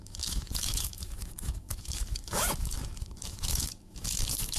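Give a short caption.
Zippers on a fabric pencil pouch being pulled open and shut over and over in short, irregular strokes, with the fabric being handled, and a few brief pauses.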